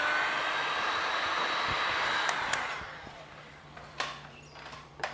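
Handheld electric heat gun blowing steadily, warming vinyl wrap film, then shutting off and fading out about three seconds in. A couple of light knocks follow.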